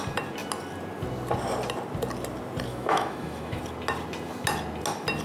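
A utensil stirring crushed biscuits and soft butter in a mixing bowl, with irregular sharp clinks against the bowl, the loudest about two and a half seconds in.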